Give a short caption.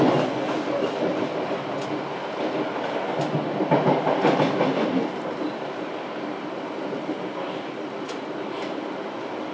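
Running noise heard inside a South West Trains electric train carriage in motion: a steady rumble of wheels on the track with scattered clicks as they pass over rail joints, swelling louder several times.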